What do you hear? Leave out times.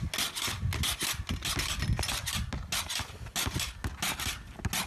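Large pogo stick bouncing on concrete.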